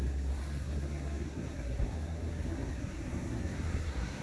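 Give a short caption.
A car driving slowly: low engine rumble and road noise, the engine note rising and falling as it moves along.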